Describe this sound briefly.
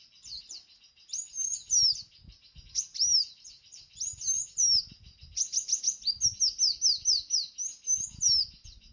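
A songbird singing: loud, high-pitched chirps and quick trills of falling notes, repeated in short phrases with brief pauses, over a steady high buzz.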